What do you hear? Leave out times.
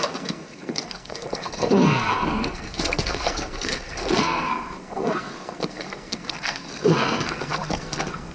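Water splashing and sloshing as gloved hands work a trapped beaver and its steel trap in shallow water, with scattered knocks from the handling.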